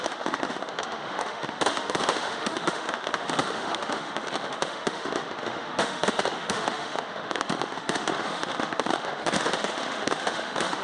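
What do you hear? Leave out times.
Many fireworks and firecrackers going off at once: a dense, unbroken crackle of rapid pops and bangs with no pause.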